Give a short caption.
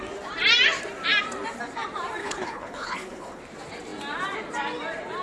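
Indistinct chatter of several people's voices, none close enough to make out.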